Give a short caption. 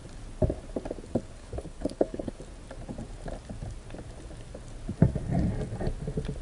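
Muffled underwater sound picked up through an action camera's waterproof housing: irregular low knocks and thumps over a water rumble.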